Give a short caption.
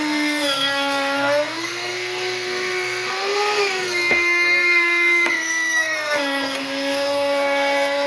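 Bosch 2¼ hp router running with a Grizzly bit, cutting across a live edge slab on a leveling sled. A continuous high whine whose pitch dips and rises again several times along the pass.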